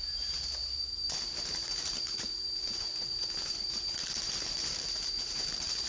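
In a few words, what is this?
dove wings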